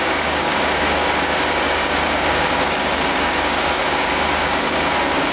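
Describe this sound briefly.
Wood-Mizer portable bandsaw sawmill running steadily, its engine and band blade sawing a large cherry cant.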